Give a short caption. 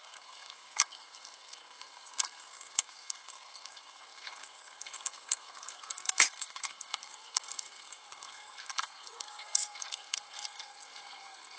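Small metallic clicks and clinks of a screwdriver and the brass parts of a pendulum-clock movement being handled and taken apart, coming at irregular moments.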